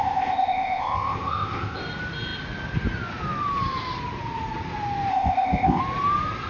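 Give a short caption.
Fire engine siren wailing.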